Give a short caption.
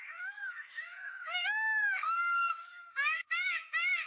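Indian peafowl (peacock) calling.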